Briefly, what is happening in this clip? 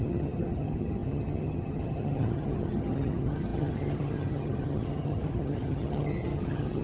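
Bombardier R142 subway car running along the track, a steady rumble of wheels on rail.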